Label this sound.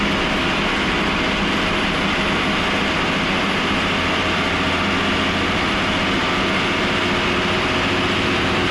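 bus engine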